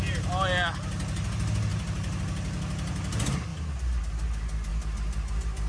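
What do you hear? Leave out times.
Batman Tumbler replica's engine pulling away in drive, heard from inside the cabin.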